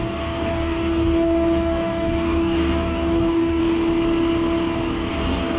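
Yeedi K760x robot vacuum running: a steady whir of its suction motor with a constant whine on top.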